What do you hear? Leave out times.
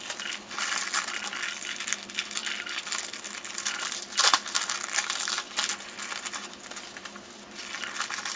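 Clear plastic packaging crinkling as it is handled and pulled off sheets of postage stamps.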